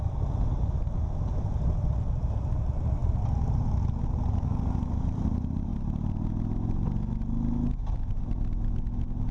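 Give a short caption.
Harley-Davidson touring motorcycle's V-twin engine running on the road, with wind noise on the microphone.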